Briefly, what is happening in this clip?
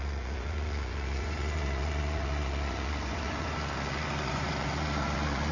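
Galion 118B motor grader's engine running steadily while the grader levels dirt.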